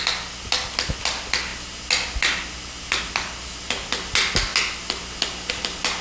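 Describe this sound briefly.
Chalk writing on a chalkboard.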